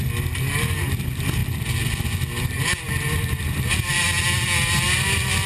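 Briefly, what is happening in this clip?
Folkrace car's engine heard from inside the cabin, revving up and falling back again and again as it is driven hard over a dirt track, over a heavy, steady low rumble.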